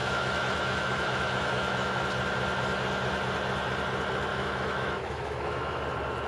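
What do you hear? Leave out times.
Ural truck with a hydraulic log-loading crane.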